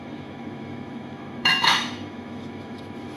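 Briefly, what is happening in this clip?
Semolina being stirred in a metal cooking pan.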